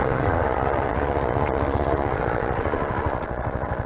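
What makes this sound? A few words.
motorcycle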